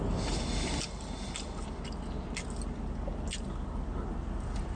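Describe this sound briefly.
Close-up biting and chewing of a bacon cheeseburger, with scattered short crackles from the foil wrapper being handled, over a steady low background hum.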